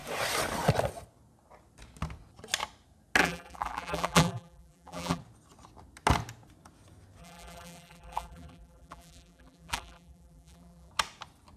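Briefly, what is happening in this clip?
Packaging and handling noise: a cardboard box being opened and a small plastic mini fan being lifted out and taken apart, with irregular scrapes and rustles broken by plastic clicks and knocks.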